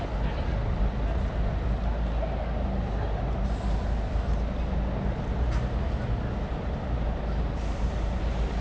neoscenes: in front of Baptist Church